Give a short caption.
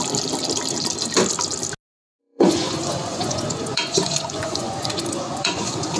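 A pot of aloo gosht (potato-and-meat curry) bubbling on the stove with a steady hiss. After a short break, a spoon stirs it, knocking against the side of the pot again and again.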